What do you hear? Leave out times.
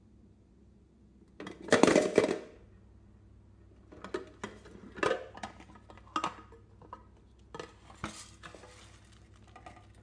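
Metal tin box being handled and opened: a string of metallic clanks, clinks and rattles as the lid comes off and knocks against the tin.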